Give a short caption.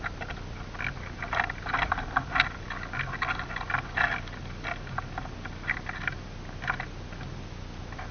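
Small finches pecking and scrabbling in a tray of black sunflower seeds: irregular runs of quick, faint clicks and crackles.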